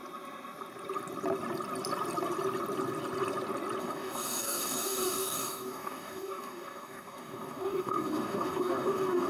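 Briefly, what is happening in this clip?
Underwater ambience of a scuba dive recorded through a camera housing.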